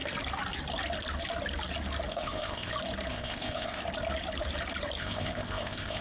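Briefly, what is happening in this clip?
Aquarium water trickling and bubbling steadily, with many small crackles of splashing over a low hum.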